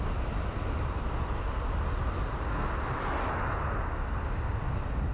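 Loud, steady wind and road noise from a vehicle driving along a tarred road, dominated by a low rumble of wind buffeting the microphone. A rushing noise swells and fades about three seconds in.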